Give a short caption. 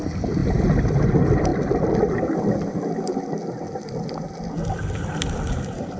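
Underwater sound heard through a diving camera's housing: a steady wash of water noise and gurgling.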